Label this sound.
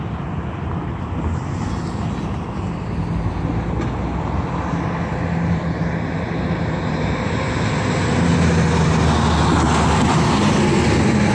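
diesel locomotive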